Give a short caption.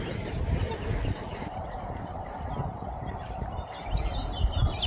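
Birds chirping.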